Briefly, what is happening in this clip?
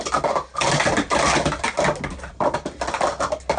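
Rapid clatter of plastic sport-stacking cups as two stackers race through a cycle side by side, cups clicking down onto the wooden table and nesting into one another.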